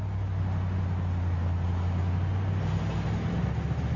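Steady low rumble of road traffic, a motor vehicle running close by, swelling over the first second and then holding even.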